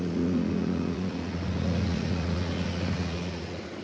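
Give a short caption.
Street traffic: cars and motorcycles pass one after another, engines and tyre noise swelling and fading.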